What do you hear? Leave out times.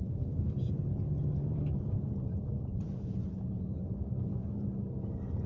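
Road noise inside a vehicle's cabin while driving on a rough dirt two-track: a steady low rumble of engine and tyres, with scattered small knocks and rattles.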